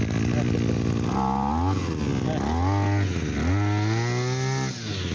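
Robin 2560 two-stroke brush cutter engine running at a fast idle, then revved up and let back down several times, starting about one and a half seconds in. The machine is running as found, fuelled and started with no repair done to it.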